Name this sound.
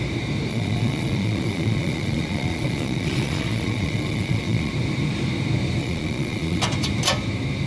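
background rumble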